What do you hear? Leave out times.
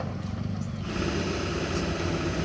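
Diesel engines of a Kobelco SK200 excavator and dump trucks running steadily, with a few light knocks in the first part.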